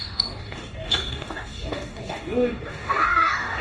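Badminton rally: sharp knocks of racket strings striking the shuttlecock, the loudest right at the start, another about a second in and one near the end, with players' voices rising and falling in the echoing hall.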